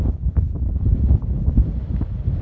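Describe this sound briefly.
Wind blowing across the phone's microphone, a low, uneven rumble.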